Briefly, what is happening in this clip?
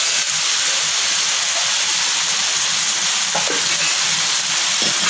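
Dal vadas and potato pieces sizzling in spiced oil in a non-stick kadai, with a spatula stirring and scraping through them.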